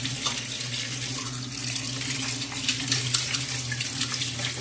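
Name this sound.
water tap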